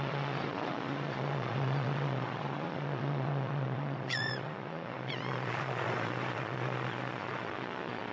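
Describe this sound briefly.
Ocean surf breaking and washing steadily on the beach.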